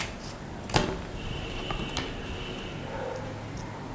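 Scissors snipping through white mount board: a few faint sharp clicks of the blades, the clearest about a second in, then quieter cutting.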